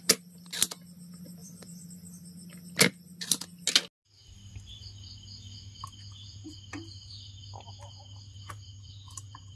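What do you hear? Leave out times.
Crickets chirping steadily in the background over a low steady hum, with scattered light clicks and taps from work on the circuit board as capacitors are desoldered.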